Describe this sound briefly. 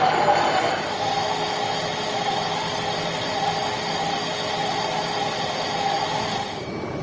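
Vertical lathe turning a cast iron pulley blank: steady machining noise from the spinning chuck and the cutting tool, with a strong mid-pitched band.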